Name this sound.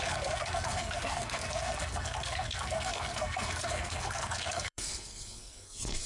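pool water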